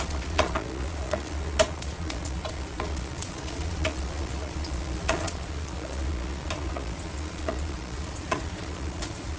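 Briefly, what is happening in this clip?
Food sizzling as it fries in oil in a pan, stirred with a metal spoon that clicks against the pan at irregular moments, over a low steady hum.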